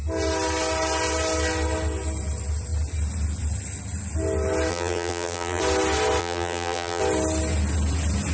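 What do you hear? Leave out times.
Great Lakes Central Railroad diesel freight locomotives passing close by with a low engine rumble.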